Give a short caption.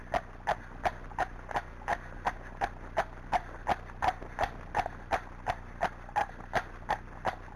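Friesian horse trotting on a wet paved track.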